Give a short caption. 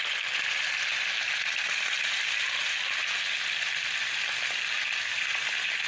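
Slices of pork liver sizzling in hot cooking oil in a pan: a steady, even frying hiss.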